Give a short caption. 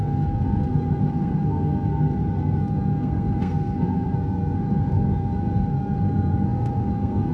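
Airliner cabin noise in flight: a steady, deep rumble of the jet engines and airflow, with an even hum held on top.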